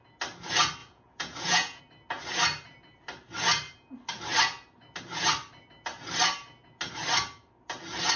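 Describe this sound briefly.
Hand file sharpening the edge of a steel shovel blade.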